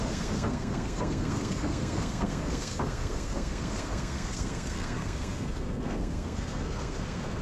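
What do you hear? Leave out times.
Steady wind noise buffeting a GoPro's microphone, over the rush of water along a windsurf board sailing through the surf.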